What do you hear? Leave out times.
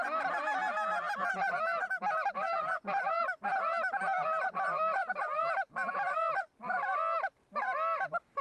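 Goose honks and clucks, many in quick succession and often overlapping.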